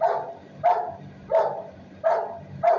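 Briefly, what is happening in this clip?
Shelter dogs barking repeatedly in runs of short barks with brief pauses between, over a steady low hum.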